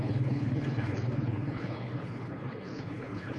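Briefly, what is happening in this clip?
An engine running steadily with a low, even hum, typical of a vehicle idling.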